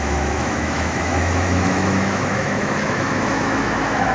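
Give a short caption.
Low, steady engine rumble of a truck on the street, over general traffic noise.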